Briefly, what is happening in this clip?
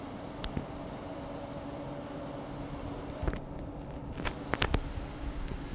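Steady noise of city road traffic with a constant low hum.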